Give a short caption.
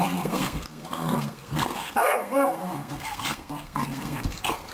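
Two dogs play-fighting: steady growling and snarling.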